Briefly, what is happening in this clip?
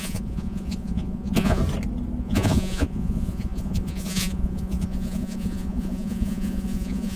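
Steady hum of a parked car idling, heard from inside the cabin.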